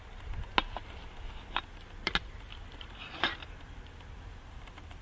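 Metal airgun pellet tins being handled: about half a dozen sharp metallic clicks and taps as a tin lid comes off and .22 pellets are picked out.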